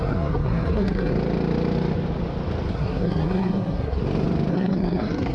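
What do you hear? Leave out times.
Go-kart engine heard from on board, running hard round the circuit, its pitch rising and falling as the kart brakes for corners and accelerates out of them.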